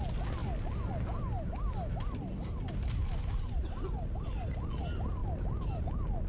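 An emergency vehicle siren rising and falling rapidly, about three sweeps a second, over a steady low rumble with scattered crackles.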